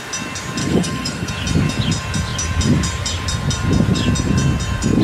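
Amtrak passenger train led by a P42DC locomotive approaching from a distance, its horn held as a steady tone, with a quick regular metallic ringing throughout.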